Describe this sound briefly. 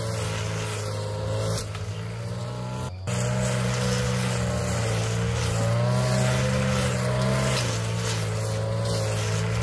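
Small two-stroke brush cutter engine running, its speed wavering up and down.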